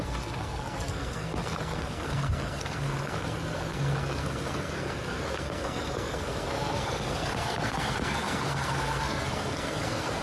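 Steady rain falling, with a few sharp drops tapping close by now and then.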